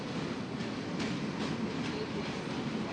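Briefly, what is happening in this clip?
Passenger express train running along the track, heard from inside a coach: a steady rumble of wheels on rail.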